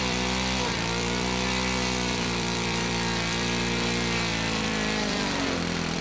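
Saito FA-82 four-stroke model-aircraft glow engine running steadily at speed during break-in on its first tank of fuel. Its pitch dips briefly and recovers about half a second in, then falls as the engine slows near the end.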